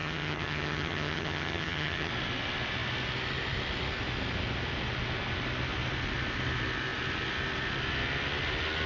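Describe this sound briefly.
Paramotor engine and propeller running steadily in flight.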